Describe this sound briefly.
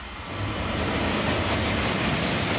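E5 and E6 series shinkansen, coupled, passing through a station at high speed without stopping.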